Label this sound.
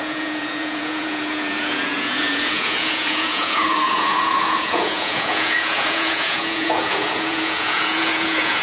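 vacuum cleaner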